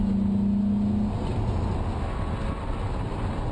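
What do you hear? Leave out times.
Race car engine heard from inside the cabin, running hard at high, nearly steady revs over road and wind roar.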